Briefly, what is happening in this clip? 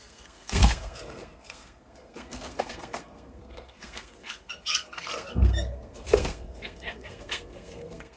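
Budgerigars in a cage: faint chirps and small scratchy taps as a budgie pecks at greens in a clay bowl.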